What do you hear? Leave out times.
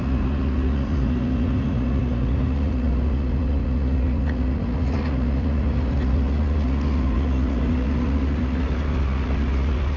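Heavy diesel engines of dump trucks and an asphalt paver running, a loud, steady low rumble.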